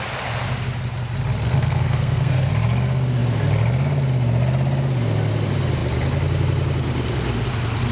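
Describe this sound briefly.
Off-road challenge truck's engine revving up and down under load as it drives through mud, its pitch rising and falling over and over.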